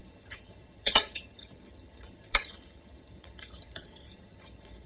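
Metal fork and spoon clinking and scraping on a white ceramic plate while twirling spaghetti: a few sharp clinks, the loudest about a second in and another at about two and a half seconds.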